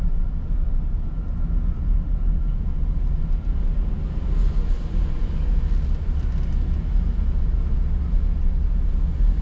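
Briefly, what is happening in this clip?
Car driving, heard from inside the cabin: a steady low rumble of engine and tyre noise.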